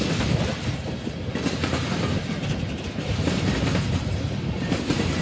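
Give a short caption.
Empty coal cars of a freight train rolling past: a steady, loud rumble of steel wheels on rail.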